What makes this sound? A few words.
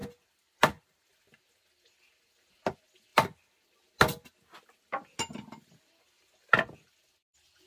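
hammer and chisel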